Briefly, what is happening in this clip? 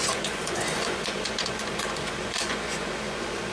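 Scattered small plastic clicks and taps as two cable connectors are pushed onto the back of a slim optical drive.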